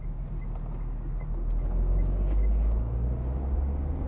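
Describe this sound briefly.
Car engine and road rumble heard from inside the cabin.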